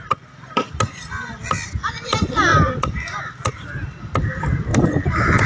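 A heavy knife chopping fish on a round wooden log block. There are about eleven sharp chops, roughly one every half second or so.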